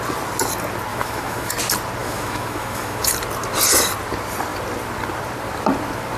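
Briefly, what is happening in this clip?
Close-miked eating: chewing and biting, with irregular sharp clicks and clinks of a metal spoon against ceramic bowls, over a faint steady hum.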